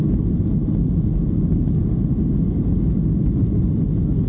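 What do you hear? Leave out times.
Cabin noise of a Boeing 737-800 heard from a window seat over the wing: the steady rumble of its CFM56 turbofan engines.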